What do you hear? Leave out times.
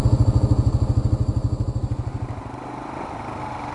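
Honda quad's single-cylinder four-stroke engine running steadily close up while riding over rough ground.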